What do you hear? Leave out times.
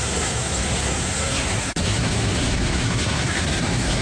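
Steady rain falling on the forest and trail, with scattered small drop ticks over a low rumble.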